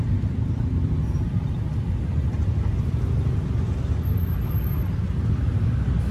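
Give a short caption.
Steady road traffic noise: a continuous low rumble of passing vehicles, with no distinct single event.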